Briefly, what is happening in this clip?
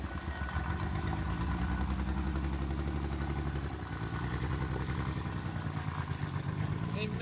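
2006 Honda Pilot's 3.5-litre J35 V6 running under load as the SUV is driven, its revs rising and falling in several long swells with brief drops in between.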